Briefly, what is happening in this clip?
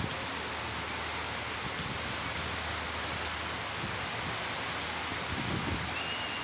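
Heavy rain pouring steadily onto a street, a dense even hiss.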